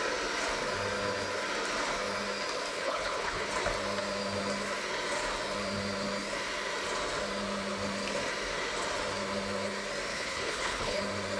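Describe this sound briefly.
Electric hand mixer running steadily, its beaters working a thick mashed mixture in a stainless steel bowl.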